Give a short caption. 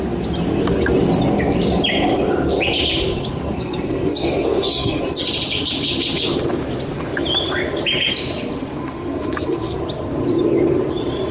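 Wild birds chirping and singing in short scattered phrases.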